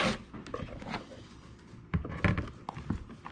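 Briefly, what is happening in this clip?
Wire whisk beating wet cake batter in a mixing bowl: fast, continuous strokes of wire through liquid and against the bowl, with brief pauses.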